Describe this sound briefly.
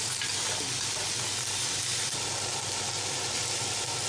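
Beef sizzling steadily in a cast-iron frying pan.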